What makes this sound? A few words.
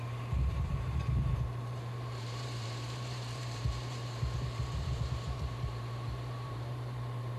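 kinetic sculpture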